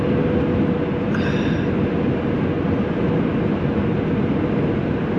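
Steady road and engine noise inside a moving car's cabin: a constant low rumble with a thin steady hum held at one pitch throughout.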